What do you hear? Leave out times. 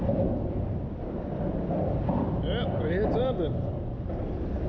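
Wind buffeting the microphone.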